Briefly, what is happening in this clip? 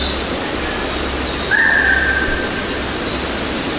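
Forest ambience of birds calling.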